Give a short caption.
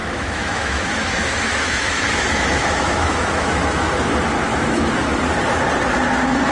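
O-gauge model train, a Santa Fe Alco locomotive pulling Lionel cars with die-cast trucks, running around a layout: motor and wheels rolling on the track, growing louder and softer as it circles.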